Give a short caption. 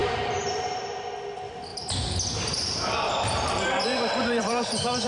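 A basketball bouncing on a hardwood gym floor during free throws, with players' voices calling out and echoing in the large hall.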